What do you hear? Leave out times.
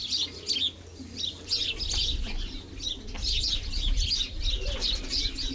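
Many small songbirds chirping in a dense, continuous chorus of quick high calls.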